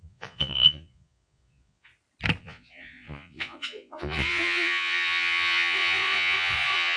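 A few short knocks, then about halfway through an electric pencil sharpener starts and runs steadily, its motor grinding a pencil.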